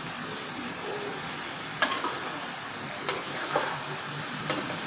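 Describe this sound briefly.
Chopped ridge gourd sizzling in hot oil and masala in a pan, with a steady hiss.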